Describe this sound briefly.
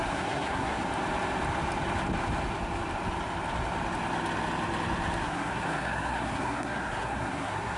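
Diesel engine of a 1975 Peterbilt 359 tractor running steadily as the truck moves slowly and turns.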